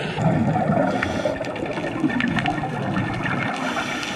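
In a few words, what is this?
underwater bubbles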